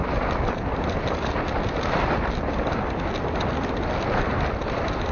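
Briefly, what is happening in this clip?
Wind rushing over the microphone of a camera on a moving vehicle, mixed with tyre and road rumble: a steady noise with no clear engine note, broken by a few sharp ticks.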